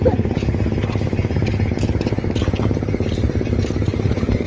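A small engine running steadily at an even speed, a rapid low pulsing with a few faint clicks over it.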